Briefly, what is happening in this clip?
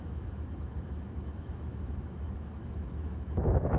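Stationary pickup truck's engine idling, a steady low rumble heard inside the cab.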